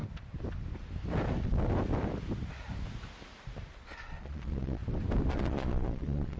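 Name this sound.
wind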